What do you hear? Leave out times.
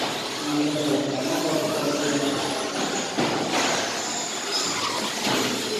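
Radio-controlled 2wd short course trucks racing, their motors whining up and down in pitch as they accelerate and brake around the track.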